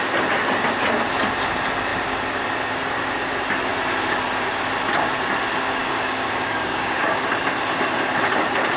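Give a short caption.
Komatsu PC200 hydraulic excavator's diesel engine running steadily under load while it works.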